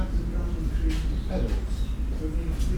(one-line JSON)
{"title": "Reighton Nursery, Hunmanby Rd, Filey, United Kingdom - resident robin singing ...", "date": "2019-03-15 11:25:00", "description": "resident robin singing ... Reighton Nurseries ... the birds is resident and sings in the enclosed area by the tills ... it is not the only one ... lavalier mics clipped to bag ... background noise and voices ... the bird can negotiate the sliding doors ...", "latitude": "54.16", "longitude": "-0.28", "altitude": "110", "timezone": "GMT+1"}